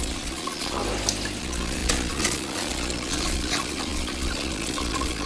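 Water trickling steadily in a small indoor koi pond, over a low steady hum from the pond's filter equipment.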